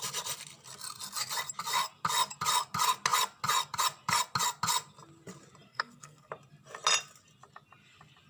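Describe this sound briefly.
Hand-held wire cup brush scrubbing rust off a small old steel knife blade in quick, rhythmic rasping strokes.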